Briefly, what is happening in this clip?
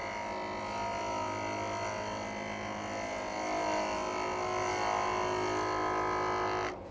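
Half-inch bowl gouge cutting across the face of a spinning pine blank on a wood lathe: a steady whining cut with many tones over the hum of the lathe, growing a little louder.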